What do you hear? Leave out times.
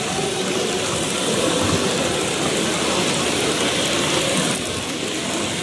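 HO-scale model train rolling past: a steady metallic rattle of many small wheels on the track as a long string of autorack cars goes by, with a murmur of voices in the hall behind.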